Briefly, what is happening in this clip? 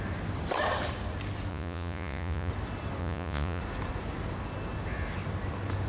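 Outdoor tennis court ambience between points: a steady low hum.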